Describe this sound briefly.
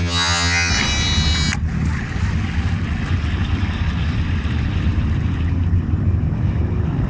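Baitcasting reel cast.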